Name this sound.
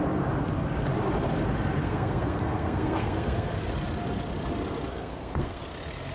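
car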